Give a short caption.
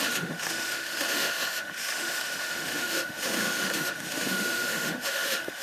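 Wood lathe starting up and running with a steady high whine, while a gouge roughs down a spinning bark-covered log with a harsh hissing rasp that pulses regularly.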